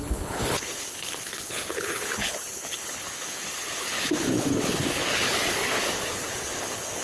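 Rustling leaves and crackling twigs in rainforest: a run of sharp crackles about half a second in, then a longer hissing rustle, over a steady high drone of insects.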